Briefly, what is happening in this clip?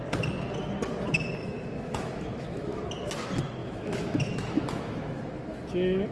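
Badminton play on a gym court: frequent sharp racket-on-shuttlecock hits and short high squeaks of court shoes on the sports floor, over a steady murmur of voices and play from other courts in a large hall.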